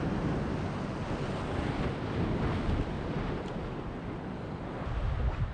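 Ocean surf breaking and washing over a rocky shore ledge, with wind buffeting the microphone.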